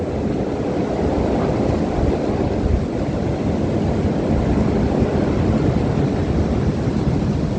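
Strong winter storm wind blowing steadily, a continuous rushing noise with low, uneven buffeting on the microphone. It swells slightly about half a second in.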